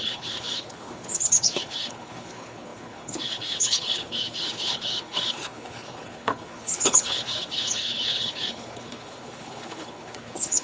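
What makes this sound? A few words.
bird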